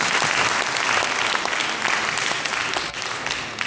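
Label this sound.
applause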